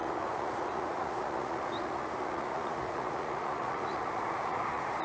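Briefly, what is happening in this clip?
Steady outdoor background noise with a faint steady hum underneath, like distant machinery or traffic.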